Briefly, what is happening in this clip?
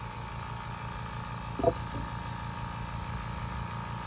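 Paint being sprayed: a steady hiss of spray.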